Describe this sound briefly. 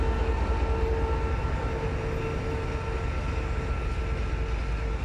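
TEP70 passenger diesel locomotive pulling away.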